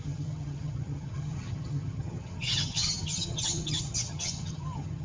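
A run of about eight harsh, high-pitched squawking animal calls in quick succession, starting about two and a half seconds in and lasting about two seconds, over a steady low background hum.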